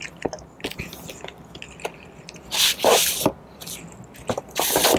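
Crinkling and rustling of paper and plastic as an LP jacket is opened with a blade and its paper inner sleeve holding the record is slid out, with small ticks throughout and two louder rustles about two and a half and four and a half seconds in.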